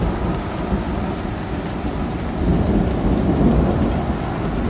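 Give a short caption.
Rolling thunder over steady light rain.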